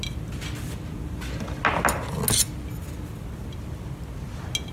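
Small metallic clinks and scrapes of a thin metal tool and a valve stem against a fire extinguisher cylinder as the stem is fished through a hole in it. Two sharp clinks a little under two seconds in are the loudest, followed by a short rattle.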